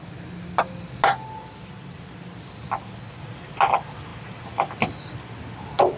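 Scattered light clicks and knocks as a bleeder bottle's hose is worked onto the bleeder screw of a rear brake caliper, the loudest about a second in, over a steady high-pitched whine.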